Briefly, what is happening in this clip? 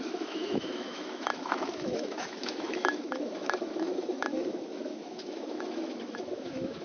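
Many racing pigeons cooing together in their transport crates, a dense, steady chorus with scattered small clicks and knocks.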